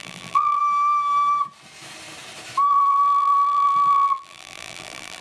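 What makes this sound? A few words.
whistle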